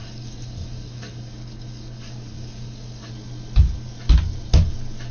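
Steady low electrical hum with a few faint ticks, then three sharp clicks with a low knock, close together about four seconds in: a computer mouse being clicked while drawing a sketch line.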